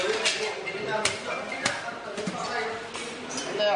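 Indoor talk with a few sharp clinks of a metal spoon on small ceramic bowls as topping is spooned into them.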